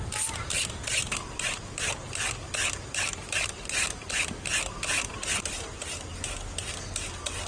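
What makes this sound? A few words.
vegetable peeler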